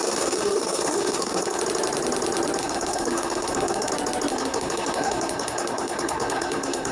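A 12 V DC relay chattering as a square-wave oscillator switches it on and off. It starts as a fast buzz and slows into a rapid run of distinct clicks as the oscillator's frequency is turned down.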